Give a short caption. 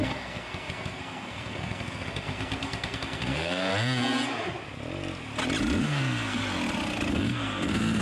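Dirt bike engine under way, its pitch rising and falling again and again as the throttle is opened and closed.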